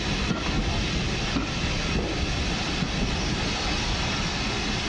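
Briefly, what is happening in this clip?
Railway passenger coaches rolling past close by.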